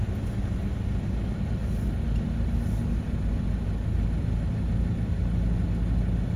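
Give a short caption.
Car and pickup-truck engines running at low speed close by, over a steady low rumble.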